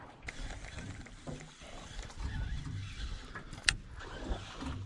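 Rumble of water and handling in a small aluminium boat, with scattered soft knocks and one sharp click about four seconds in.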